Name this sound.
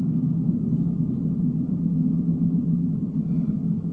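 rumble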